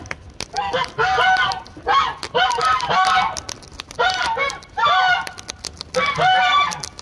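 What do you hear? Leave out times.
Muscovy duck pecking and nibbling at a rubber Croc clog, heard as scattered sharp clicks, while poultry give repeated short honking calls.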